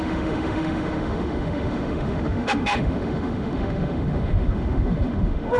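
Wind rush and the engine of a Kawasaki sport motorcycle cruising steadily at about 100 km/h in fifth gear. Two short horn toots come about halfway through. Near the end the sound turns brighter and a steady whine comes in.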